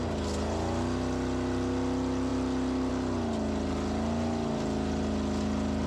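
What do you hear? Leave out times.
Formula offroad car's engine running at a steady low speed.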